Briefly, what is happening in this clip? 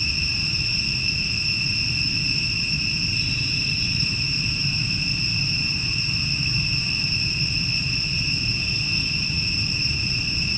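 Insects droning steadily: one unbroken high-pitched tone with a fainter, higher overtone, over a low background rumble.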